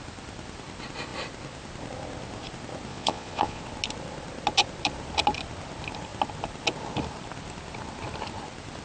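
A scatter of small, sharp clicks and taps from a screwdriver and multimeter probes working on the throttle position sensor of a quad with its engine off. About ten clicks fall in the middle of the stretch, with quiet between them.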